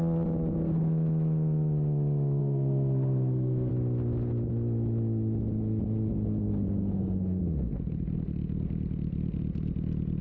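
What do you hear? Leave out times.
2008 Yamaha YZF-R1's inline-four engine under way.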